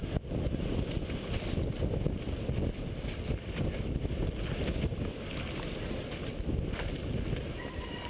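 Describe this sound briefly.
Mountain bike descending a loose gravel trail at speed: wind buffeting the action camera's microphone over the rumble of the tyres, with scattered sharp clatters and knocks as the bike rattles over stones.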